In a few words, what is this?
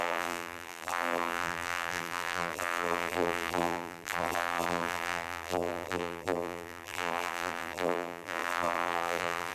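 shovel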